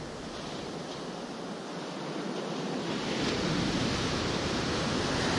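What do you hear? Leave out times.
Shallow beach surf.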